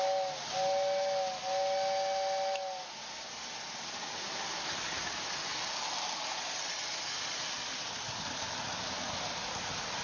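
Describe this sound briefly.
Lionel and Marx O-gauge toy trains running on tinplate track, a steady running noise from their motors and wheels.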